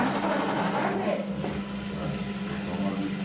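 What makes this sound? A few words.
sewing machine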